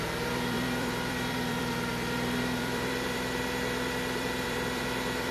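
2002 Ford Mustang's 3.8-litre V6 revved up and held steady at about 2500 rpm for a vacuum-gauge exhaust restriction check. The pitch climbs slightly in the first moment, then stays even.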